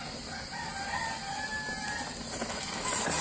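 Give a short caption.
A rooster crowing several times over a steady high hiss.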